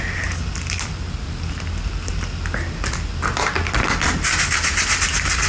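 A plastic packet of chili flakes shaken over a plate, making rapid, crinkly rattling strokes from about three and a half seconds in. A few light clicks come before that.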